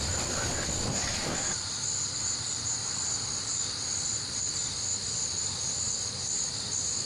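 Crickets chirping: a faint, steady, high-pitched night-time trill.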